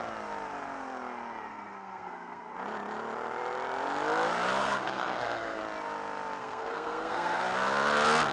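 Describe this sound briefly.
Onboard sound of a 1970 Ferrari 312B's three-litre flat-12 racing engine, revving up and down as the car accelerates, brakes and changes gear through a run of slow corners.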